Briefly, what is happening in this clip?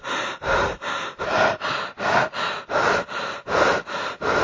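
A person breathing fast and heavily, out of breath, with rapid, even breaths in and out like hyperventilating.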